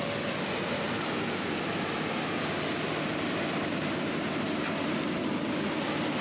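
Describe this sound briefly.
Link-Belt 330 diesel excavator running under load as it lifts and carries a heavy oak trunk, with a steady hydraulic whine over the engine and scattered sharp clanks and knocks.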